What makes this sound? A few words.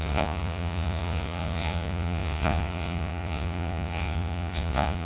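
lime squeezer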